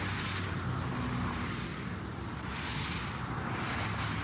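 Steady rumble and rush of road traffic, swelling and easing slowly a few times, with a low hum underneath.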